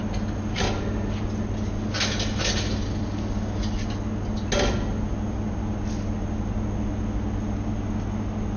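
A few light knocks and clicks, the loudest about five seconds in, over a steady low hum.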